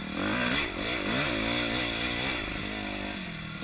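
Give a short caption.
250cc off-road dirt bike engine revving up and down as the throttle opens and closes, heard from on the bike, with clattering and knocks from the bike working over rough trail.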